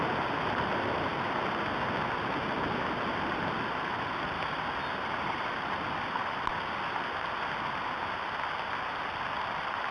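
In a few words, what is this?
rain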